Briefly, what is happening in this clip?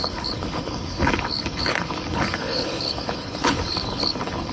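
An insect chirping.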